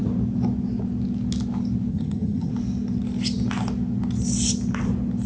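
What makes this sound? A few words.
hand pump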